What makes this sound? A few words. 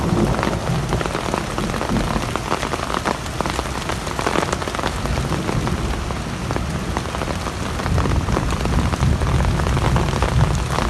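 rain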